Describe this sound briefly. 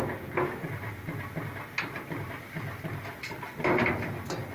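Metal clanks and rattles from a steel gate and its sliding latch being moved.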